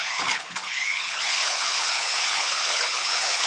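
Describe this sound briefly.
Small electric drive motor and gears of a 1980s Nikko 1/18-scale Porsche 956 radio-control car running at low speed as it drives across a tile floor.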